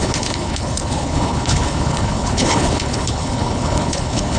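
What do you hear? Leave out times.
Seasoned vegetable slices (zucchini, squash, peppers) sizzling as they are laid on a hot grill grate, with metal tongs clicking and scraping against a stainless steel pan and the grate. A few louder ringing clinks of tongs on steel stand out among the clicks.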